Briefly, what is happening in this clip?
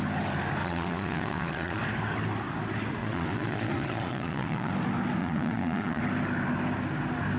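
Several Spitfire fighters flying overhead, their V12 piston engines droning steadily with the pitch shifting a little as they pass.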